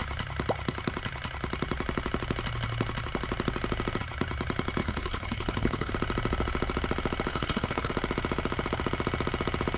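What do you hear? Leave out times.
Miniature single-cylinder model engine running on alcohol fuel, firing in a rapid, steady chatter.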